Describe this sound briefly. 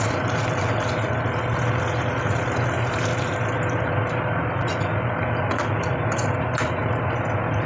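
Vegetable gravy simmering in a stainless steel kadai, a steady hiss, with a few sharp clinks of a steel ladle against the pan.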